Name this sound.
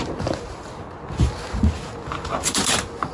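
tape measure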